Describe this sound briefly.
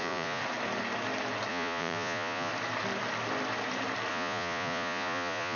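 Thick chili sauce with chicken feet simmering in a wok, bubbling steadily with a scatter of small pops as the liquid reduces.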